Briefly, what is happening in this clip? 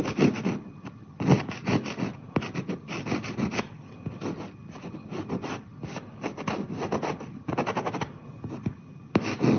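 A stick of white chalk scratching and rubbing across a painted canvas in quick runs of short strokes, with pauses between the runs.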